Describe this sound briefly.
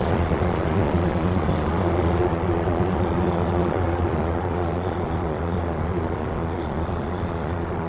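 Steady riverside ambience: an even rushing noise with no distinct events.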